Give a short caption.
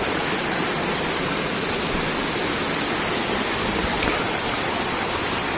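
Rocky hill stream rushing over boulders, a steady even rush of water.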